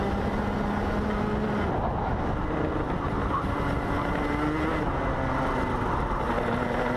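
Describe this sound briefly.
Rotax Senior MAX kart's 125 cc single-cylinder two-stroke engine at racing speed, heard onboard.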